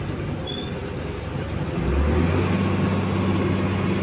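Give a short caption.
Excavator's diesel engine running, just started on a newly fitted starter.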